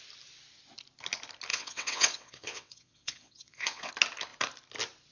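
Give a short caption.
Potato chips being chewed: soft crunches in scattered bouts.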